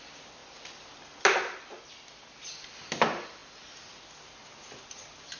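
Hand tool knocking and clicking against metal while the 7 mm nuts on the glow plug terminals of a Ford 1.8 TDCi diesel engine are undone: two sharp knocks about a second and a half apart, the first the louder, with light clicks between.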